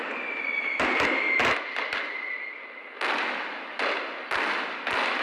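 Fireworks: a string of about ten sharp bangs and cracks, each followed by a fading crackle, with a thin whistle that dies away about one and a half seconds in.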